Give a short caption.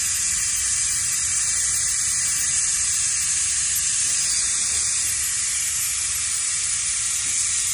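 Steady hiss of air escaping from a reamed puncture in an inflated tractor tire, leaking around the tool left in the hole: the tire is losing pressure while the plug is readied.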